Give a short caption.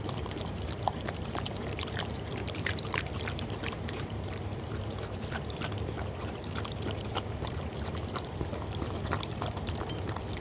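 A dog lapping up soup from a bowl close to the microphone.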